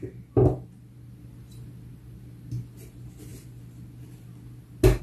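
Chef's knife cutting through a carrot and striking a wooden cutting board: a sharp knock about half a second in and another near the end, with a few faint light taps between.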